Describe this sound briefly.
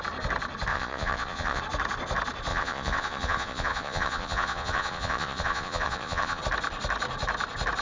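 1927 Reilstad single-cylinder engine running steadily, an even, rapid beat of firing strokes.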